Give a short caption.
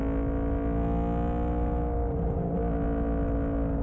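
2010 Yamaha YZF-R1's crossplane inline-four through a Yoshimura slip-on muffler, heard from on the bike while riding. A loud, continuous engine note climbs in pitch under throttle and dips sharply several times, at each roll-off or gear change.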